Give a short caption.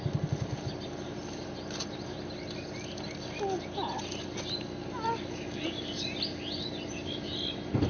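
Outdoor ambience with scattered bird chirps and faint distant voices over a steady low hum.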